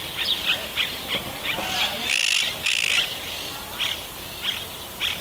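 Monk parakeets calling: a string of short chirps, with two louder, harsher calls about two and two and a half seconds in.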